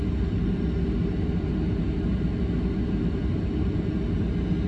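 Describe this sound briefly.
Airliner cabin noise on final approach: a steady, deep rush of jet engines and airflow heard from inside the passenger cabin, with a faint high whine that shifts slightly in pitch.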